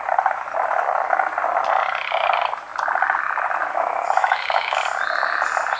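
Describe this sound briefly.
A large chorus of many frogs calling together from a pond, a dense unbroken mass of rapid trilling and croaking.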